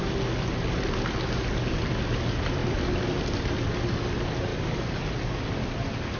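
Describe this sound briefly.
Steady splashing and trickling of water running in garden fountains.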